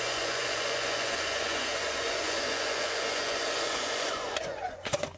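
Handheld hair dryer blowing steadily. About four seconds in it is switched off, its motor winding down with a falling whine, followed by a couple of sharp knocks.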